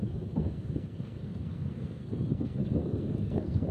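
Wind rumbling on the microphone while moving along a street, mixed with the low running of a vehicle.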